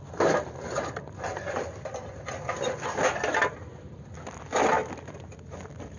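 A series of crunching, cracking noises, like something dry being crushed or snapped, the loudest about half a second in and again about four and a half seconds in, then dying away.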